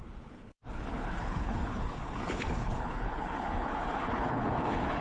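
Road traffic noise with wind rumbling on the microphone, heard from a bicycle on a busy road, the sound of a passing vehicle building toward the end. The sound drops out completely for a moment just under a second in.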